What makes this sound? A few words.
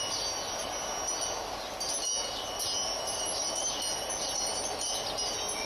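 tinkling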